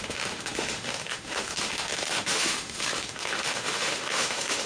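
Thin black plastic bag crinkling and rustling as hands grip and pull at it to tear it open, the plastic tough to break. A sharper crackle comes a little after four seconds in.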